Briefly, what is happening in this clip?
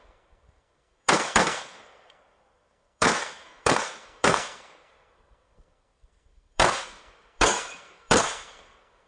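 Pistol shots from a CZ 75 SP-01 9 mm pistol during an IPSC course of fire: thirteen shots in an uneven string, some fired in quick pairs.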